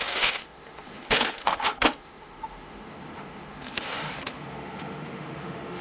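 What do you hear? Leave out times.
Metal parts of an antique longcase clock clinking and jangling as they are handled.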